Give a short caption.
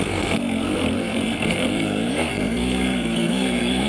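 KTM 300 EXC two-stroke single-cylinder enduro engine being ridden hard, its pitch rising and falling again and again as the throttle is worked, heard close from the bike.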